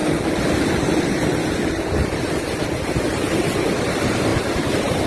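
Ocean surf breaking on a rocky shore: a steady rush of waves washing over the rock ledges.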